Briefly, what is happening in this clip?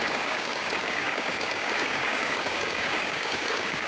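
G-scale model passenger train running past close by: a steady rumble and clatter of wheels on the track, with fine rapid ticking.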